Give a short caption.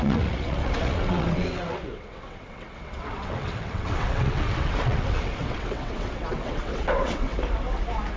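Busy fish-port working noise: workers' voices in the background mixed with plastic fish crates knocking and being set down.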